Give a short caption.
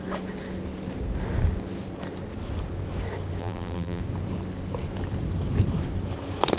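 A steady low motor hum runs under the scene.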